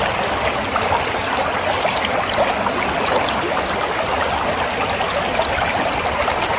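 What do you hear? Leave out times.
Shallow river current running steadily over a riffle, a constant sound of flowing water.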